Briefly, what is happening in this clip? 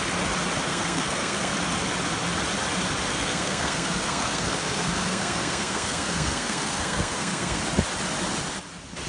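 Waterfall pouring over stepped rock ledges.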